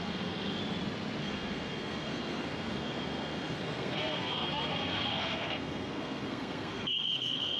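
Steady street traffic noise, with a traffic police whistle sounding a few short, loud, high blasts about seven seconds in. Voices pass by in the middle.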